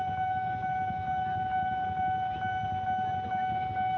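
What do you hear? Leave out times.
Railway level-crossing warning signal sounding one steady, unbroken high tone while the barrier is down and a train is due, over the low rumble of idling motorbikes.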